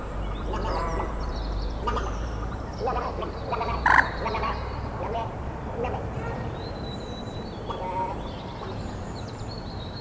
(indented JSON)
{
  "title": "Atlantic Pond, Ballintemple, Cork, Ireland - Duck Dispute",
  "date": "2020-04-27 21:00:00",
  "description": "I placed my recorder on the edge of the pond, facing the Island, and sat far enough away from it that the birds wouldn't be discouraged by my presence. The reverb is lovely on this side of the pond. There's some nice Moorhen and Egret sounds. A group of ducks had a spectacular fight. Two drakes hung around right next to the recorder afterwards and I was holding my breath hoping they wouldn't knock it in to the pond (which to my relief they didn't).\nRecorded with a Roland R-07.",
  "latitude": "51.90",
  "longitude": "-8.43",
  "altitude": "3",
  "timezone": "Europe/Dublin"
}